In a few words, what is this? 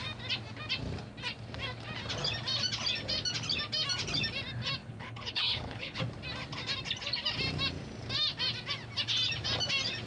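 zebra finch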